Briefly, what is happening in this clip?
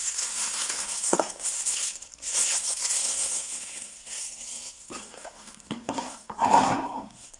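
Cardboard box and plastic packaging being handled.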